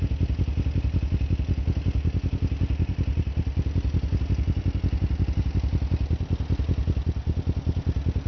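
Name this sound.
motorcycle engine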